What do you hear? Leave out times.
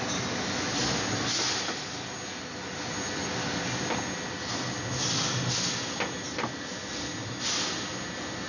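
Hollow-ram hydraulic jack, driven by a hydraulic pump, pressing a V-belt pulley onto a screw compressor shaft. A steady mechanical din runs throughout.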